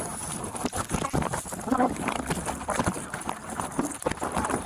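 Close-quarters scuffle picked up by a body-worn camera: a rapid, irregular run of knocks, thuds and scraping as the camera is jostled and rubbed against clothing, with scrambling footsteps.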